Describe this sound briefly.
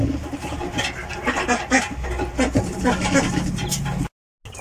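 Young Fayoumi-cross chickens chirping and clucking among scattered ticks.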